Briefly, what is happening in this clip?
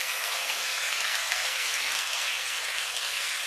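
N-scale model train, a 113 series in Yokosuka colours, running on track close by: a steady hissing rattle of wheels and motor.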